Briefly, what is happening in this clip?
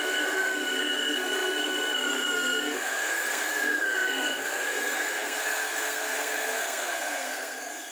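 Homemade drill press motor running while a spade bit bores into a clamped wooden block, its whine wavering in pitch a few times.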